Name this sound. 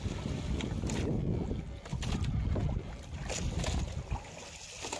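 wind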